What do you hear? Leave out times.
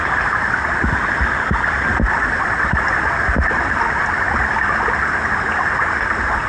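Steady rainforest background: a faint, even hiss with a few soft low thumps scattered through it.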